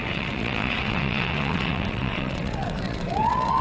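Jet aircraft of an RAF formation flyover passing overhead, heard as a steady rushing roar. Near the end, whistling tones rise and fall over it.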